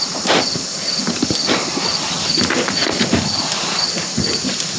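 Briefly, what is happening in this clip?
A garden digging fork's steel tines stabbing into and turning over dirt, with irregular crunches and knocks of soil clods and dry vines being thrown. Behind it, insects chirp in a steady, evenly pulsing rhythm.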